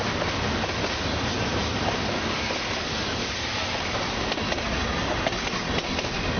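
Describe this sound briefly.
Freight cars of a long mixed freight train rolling past at speed: a steady rumble and rattle of steel wheels on the rails, with irregular clacks as the wheels cross rail joints.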